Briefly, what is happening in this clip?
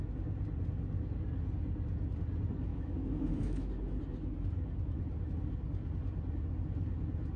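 Steady low vehicle rumble.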